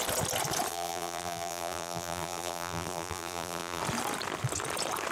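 Water pouring, with a faint steady ringing note that fades out about two seconds in. Many small ticks of raindrops hit the tarp overhead throughout.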